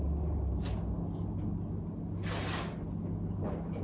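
A man quietly chewing a bite of burrito, with faint mouth clicks and one short burst of noise about two and a half seconds in, over a low steady room hum.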